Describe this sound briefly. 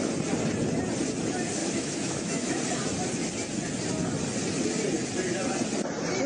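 Hurricane wind and rain rushing over a phone microphone, a loud steady noise.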